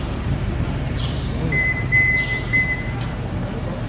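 Steady low rumble of market ambience, with a thin high steady tone lasting about a second and a half in the middle and a couple of brief high chirps.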